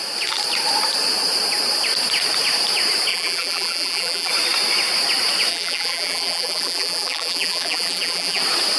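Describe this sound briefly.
Forest ambience dominated by a steady, high-pitched insect drone.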